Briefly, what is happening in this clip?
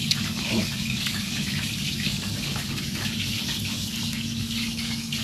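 Steady background hiss with a low, even hum underneath, and a few light clicks of chopsticks on bowls as people eat.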